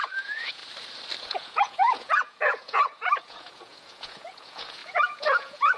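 Elhew pointer whining and yelping in short, high cries that bend up and down, coming in two runs: one from about one and a half seconds in, the other from about four and a half seconds in.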